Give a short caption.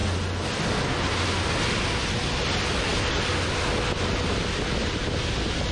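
Motor boat under way at speed: a steady engine drone with a faint constant hum, water rushing past the hull, and wind buffeting the microphone.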